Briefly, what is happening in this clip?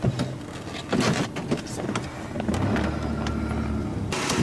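Car engine running steadily.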